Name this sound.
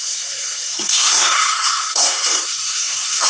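spatula and pan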